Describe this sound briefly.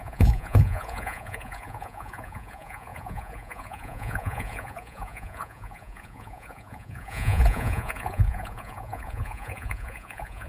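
Kayak being paddled on calm water: a steady soft wash of water with several dull, low thumps.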